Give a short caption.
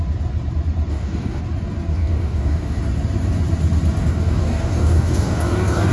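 Diesel freight locomotives passing close: a heavy engine rumble with rail and wheel noise.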